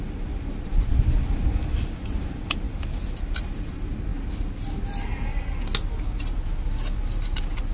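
Scattered small clicks and taps as a steel ruler is handled against a length of bare copper wire and the wire is marked with a marker pen, with a soft thump about a second in. A steady low rumble lies underneath.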